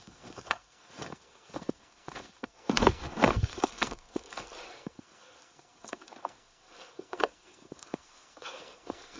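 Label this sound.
footsteps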